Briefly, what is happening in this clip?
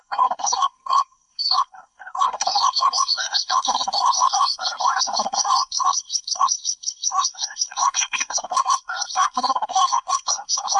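White-breasted waterhen chicks calling for their parent: a dense run of short, quickly repeated calls.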